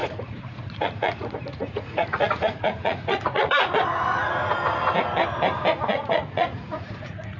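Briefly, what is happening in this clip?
Penned chickens clucking in quick irregular runs.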